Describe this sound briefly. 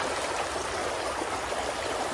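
Shallow creek water running over stones in a riffle: a steady, unbroken rushing babble.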